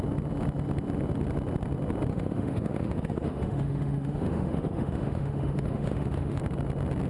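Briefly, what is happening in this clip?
Steady rush of wind over a camera mounted on a model glider during an aerotow climb, with the steady hum of the towplane's motor and propeller underneath.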